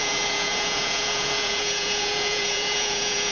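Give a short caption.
Agaro Extreme handheld car vacuum cleaner running with a steady motor whine while its bristle brush attachment cleans the dashboard.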